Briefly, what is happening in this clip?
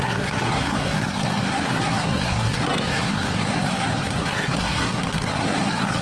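A boat's motor runs steadily as a low hum, with water churning and splashing around the hull.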